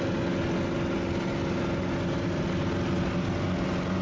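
Vehicle engine running at a steady speed while driving slowly on a rough gravel road, a constant drone heard from inside the cab over low road rumble.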